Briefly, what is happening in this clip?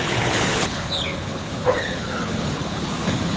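A loud rumble of passing traffic.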